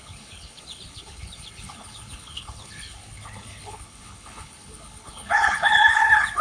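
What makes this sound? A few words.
rooster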